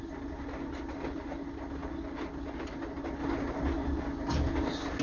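Lorry's diesel engine idling steadily, heard from inside a parked van, with a sharp knock near the end.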